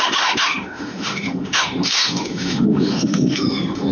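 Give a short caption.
Short scraping strokes of a hacksaw blade and a knife against a dry bamboo stalk.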